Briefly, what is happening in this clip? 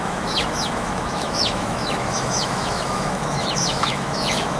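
Small birds chirping: many short, high, falling notes scattered throughout, over a steady low background rumble.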